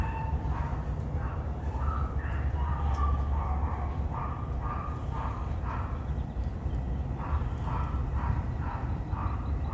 Sound effects > Animals
Rottweiler puppies howling and barking through a window.